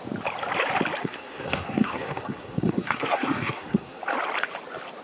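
Water sloshing and splashing in irregular bursts as a man wades through shallow water, with wind buffeting the microphone.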